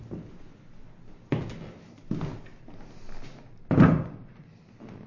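A few dull thumps and knocks of a wooden chair and tableware as someone gets up from a dining table, the loudest thump about four seconds in.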